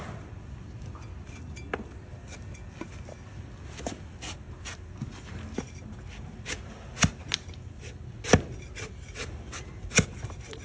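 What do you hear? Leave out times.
A donkey's hoof horn being pared with a wide flat push-type hoof knife: irregular sharp cutting and scraping sounds, with about a dozen louder snaps as the blade slices through. A steady low rumble runs underneath.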